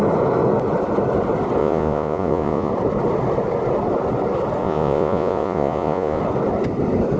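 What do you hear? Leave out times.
Propane furnace burner running at full fire, a loud, steady rushing noise with no clear pitch, as the copper wire charge in the crucible heats toward melting.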